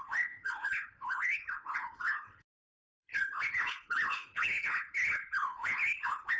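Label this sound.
songbird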